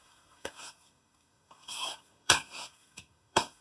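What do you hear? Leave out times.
Chunky guacamole being mixed in a bowl.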